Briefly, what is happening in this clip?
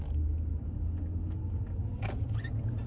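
In-cab sound of a 2012 GMC Sierra 1500 pickup being driven at low speed: a steady low rumble of engine and road, with scattered short clicks and knocks.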